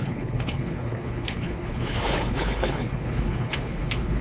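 Eating noises: chopsticks clicking a few times against a metal pot, and one loud airy slurp of about a second, a little past one and a half seconds in, as rabokki noodles are sucked up.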